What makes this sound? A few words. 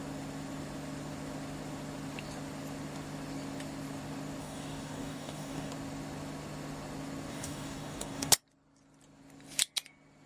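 hum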